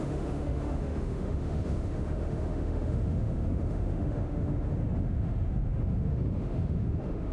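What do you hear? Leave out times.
Motorbike riding along at a steady speed: the engine running under wind rush on the microphone.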